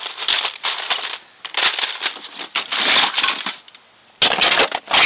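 Handling noise close to the microphone: three bursts of clattering and rubbing, with sharp clicks, with short lulls between them.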